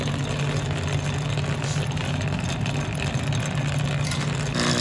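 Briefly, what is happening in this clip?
Altec Lansing foam-surround subwoofer driver being overdriven to destruction, blaring loud distorted sound with steady buzzing tones while its cone flaps.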